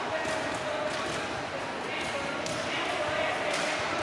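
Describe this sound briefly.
Boxing gloves smacking coaches' focus mitts in irregular runs of sharp hits, from several pairs working at once. Under them runs a steady murmur of crowd voices in a large sports hall.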